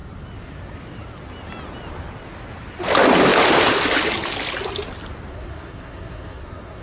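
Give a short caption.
Sea water washing on a beach with a steady hiss and faint bird chirps.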